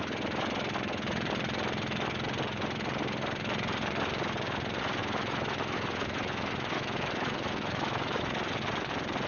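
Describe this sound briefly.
Engine of a wooden racing pompong running flat out at a steady pace during a speed trial, mixed with the rush of water and spray along the hull, heard from on board.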